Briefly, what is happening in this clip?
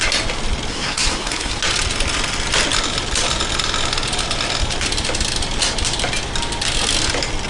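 1985 Bridgestone 500 drivetrain turned on a stand: the chain runs over the chainrings through the original front derailleur with many sharp clicks.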